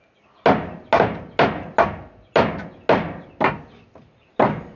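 Repeated hard whacks on a hard surface, about nine sharp blows at roughly two a second with a pause before the last: someone smashing a spider and a stink bug.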